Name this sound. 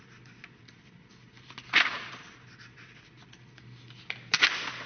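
magazine pages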